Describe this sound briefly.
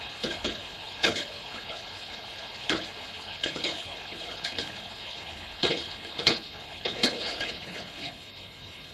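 Mandazi dough deep-frying in hot oil, a steady sizzle, with a wire-mesh skimmer clinking against the metal pot over and over as they are turned.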